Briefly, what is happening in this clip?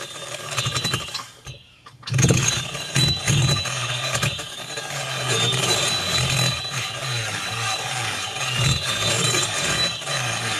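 Dental lab micromotor with a right-angle handpiece spinning a carbide burr, grinding inside a chainsaw cylinder's port: a steady high whine over a rough grinding noise, with the burr chattering against the metal.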